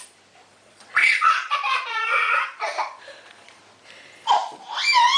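A toddler laughing in quick bursts, then a high-pitched squeal near the end.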